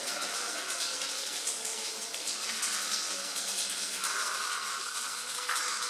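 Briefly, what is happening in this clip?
Tiger calling in the background.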